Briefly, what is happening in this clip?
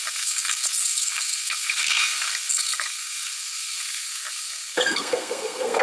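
Rain during a thunderstorm, a crackly hiss and patter full of scattered sharp clicks and taps. It sounds thin.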